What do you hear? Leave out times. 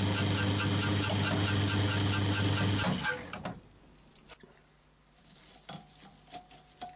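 Small bench drill running as it drills into a white plastic block held in a machine vice, a steady motor hum with a regular ticking.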